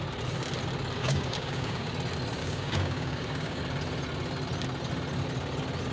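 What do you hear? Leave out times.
John Deere 5105 tractor's three-cylinder diesel engine running steadily while pulling a row weeder through the soil.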